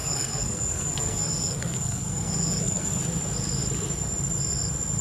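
Insects singing: a steady high-pitched drone with a short chirp repeating about once a second, over a low steady rumble.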